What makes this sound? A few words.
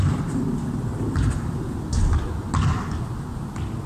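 thuds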